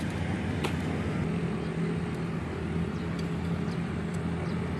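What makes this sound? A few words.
engine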